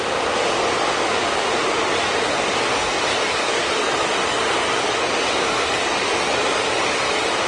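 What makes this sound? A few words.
hair dryer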